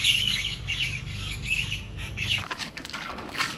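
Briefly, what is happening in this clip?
Birds chirping and squawking in a dense, busy chorus.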